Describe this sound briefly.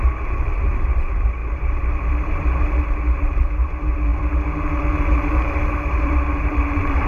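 Steady wind and motion rumble on a GoPro action camera during a mountain-bike ride.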